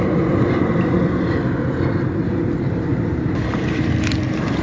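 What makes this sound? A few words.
engine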